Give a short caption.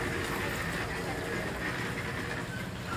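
Steady traffic noise with indistinct voices mixed in.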